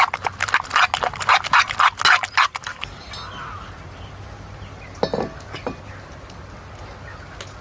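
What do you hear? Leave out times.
Metal spoon beating an egg mixture in a clay bowl: a few scattered taps.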